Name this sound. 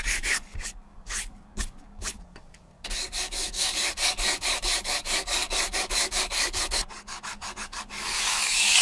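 sandpaper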